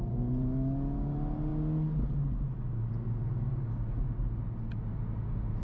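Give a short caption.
Acura Integra Type S's turbocharged four-cylinder engine pulling under acceleration.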